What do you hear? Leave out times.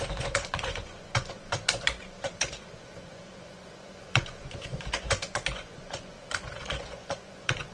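Typing on a computer keyboard: two runs of quick keystrokes with a short pause between them.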